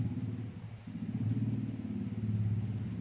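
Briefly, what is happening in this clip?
An engine running.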